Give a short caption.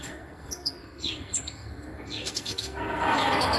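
Small cage birds chirping.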